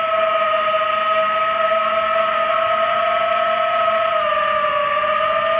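DJI FPV drone's motors and T-Motor T5143S propellers whining steadily in flight. The pitch dips slightly about four and a half seconds in, then rises again with the throttle.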